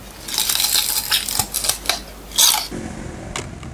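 Close-up crunching of raw bitter gourd being bitten and chewed: a quick run of crisp, crackly crunches for about two and a half seconds, with the sharpest crunch near the end.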